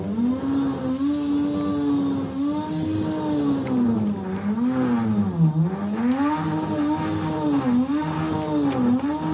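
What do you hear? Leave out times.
A small engine running hard and revving up and down over and over.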